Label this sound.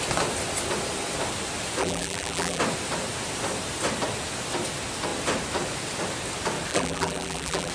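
scissors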